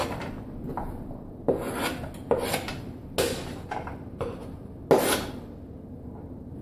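Diced onion being scraped by hand off a plastic cutting board into a dry nonstick frying pan: a series of short rubbing scrapes, the strongest one about five seconds in.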